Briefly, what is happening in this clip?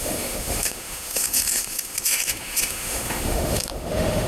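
Crampons crunching and scraping on glacier ice and hard snow as a person walks, with irregular sharp clicks over a low rumble.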